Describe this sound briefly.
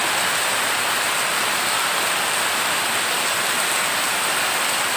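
Heavy rain pouring onto floodwater covering a road: a steady, dense hiss of drops splashing on the water's surface.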